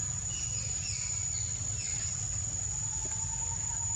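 Insects droning steadily on one high-pitched tone, with a few short falling chirps about a second in.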